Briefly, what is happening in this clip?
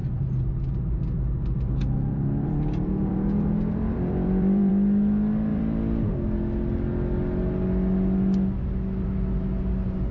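Onboard sound of a VW Golf 7 GTI TCR's turbocharged four-cylinder engine pulling hard on track.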